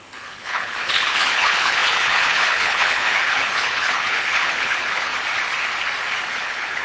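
Audience applauding. It swells up about half a second in, holds steady, then eases off a little toward the end.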